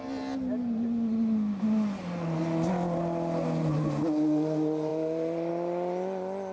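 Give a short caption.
Open-wheel single-seater race car engines revving hard as the cars pass in turn, each one's pitch climbing, dropping back at an upshift and climbing again, with some tyre squeal.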